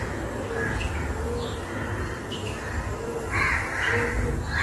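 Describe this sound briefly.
Birds calling, short calls repeated over and over at an uneven pace, over a steady low background hum.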